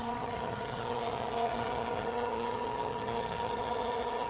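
Electric diesel transfer pump on a mobile fuel tank running steadily with an even whine, pumping diesel through a hose into a combine harvester's tank.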